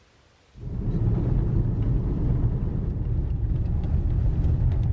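Toyota RAV4 driving on a dirt road, heard from inside the cabin: a steady low rumble of tyre and road noise with a few light ticks, starting abruptly about a second in.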